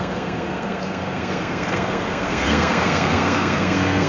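Car engine and road noise heard from inside a moving car, a steady low hum that grows louder and rougher about two and a half seconds in.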